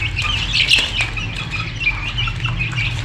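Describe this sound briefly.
A flock of chickens clucking and calling, with several short bursts of wing flapping.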